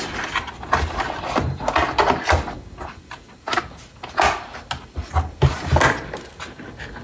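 Light plastic clicks and taps as the hard body of a 1/18-scale Traxxas TRX4M RC truck is fitted onto its chassis and the truck is handled on the workbench. Two sharper clicks come about four and five and a half seconds in.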